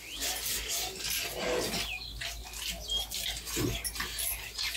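Close eating sounds: wet chewing and lip smacks as rice and bharta are eaten by hand, with many short crackling clicks.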